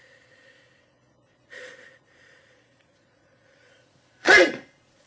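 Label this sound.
sneeze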